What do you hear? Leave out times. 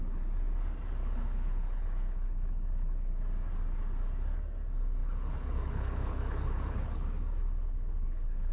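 Diesel engine of a Volvo lorry running at low speed, heard from inside the cab while the truck creeps forward, with a steady low hum.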